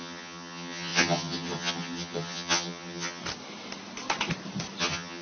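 A quick, irregular run of light clicks and taps, starting about half a second in.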